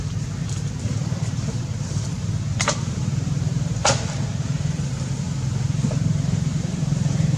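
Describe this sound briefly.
A steady low motor hum.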